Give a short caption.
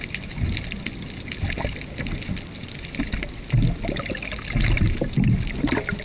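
Muffled underwater sound heard through a submerged camera: a low steady rush.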